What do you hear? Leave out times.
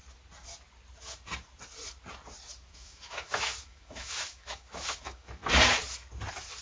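Broom sweeping snow off wooden porch boards: a run of irregular brushing strokes.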